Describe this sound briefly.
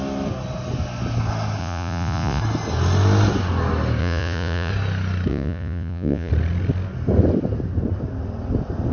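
Rotax Max 125cc single-cylinder two-stroke kart engines racing around the circuit, their note rising and falling as the karts accelerate and brake through the corners.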